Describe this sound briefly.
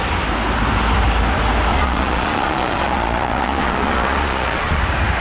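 Road traffic noise.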